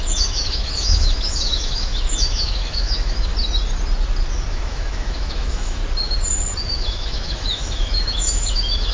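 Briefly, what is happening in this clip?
Many thin, high bird chirps and trills keep going over a steady low rumble.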